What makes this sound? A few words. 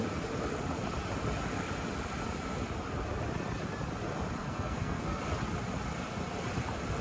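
wind noise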